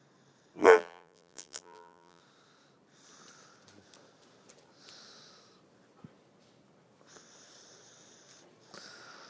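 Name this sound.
dog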